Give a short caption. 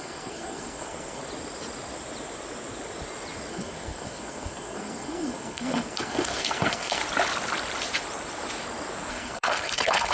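Feet wading through a shallow stream.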